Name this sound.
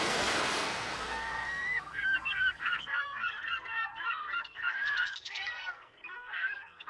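bird flock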